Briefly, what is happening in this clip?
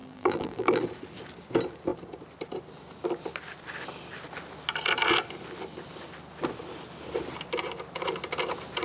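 Handling noise from a Vevor portable bandsaw being fitted back onto its steel stand.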